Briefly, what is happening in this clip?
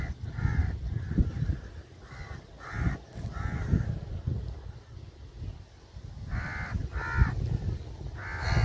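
Crows cawing repeatedly, in runs of two or three harsh caws, over a low rumble.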